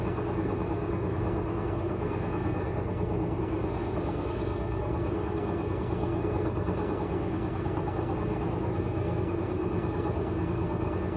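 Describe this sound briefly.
A boat's engine running steadily at an even speed, one unchanging drone.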